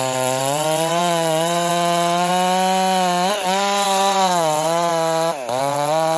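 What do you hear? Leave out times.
Two-stroke chainsaw making a felling cut through a standing tree trunk.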